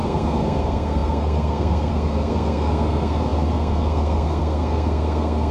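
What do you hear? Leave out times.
Cessna 172 piston engine and propeller droning steadily in cruise flight, heard inside the cabin.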